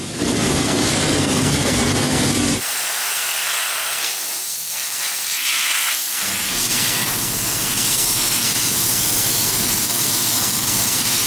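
A car-wash pressure washer spraying water and foam: a steady hiss whose tone changes abruptly a few times.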